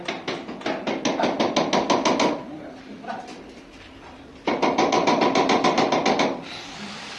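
Two runs of rapid hammer strikes against the concrete at the top of a doorway, several blows a second. The first run builds up and stops about two and a half seconds in; the second starts abruptly about two seconds later and lasts about two seconds.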